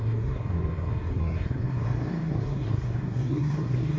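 Small motorcycle engine running steadily at low revs, an even hum.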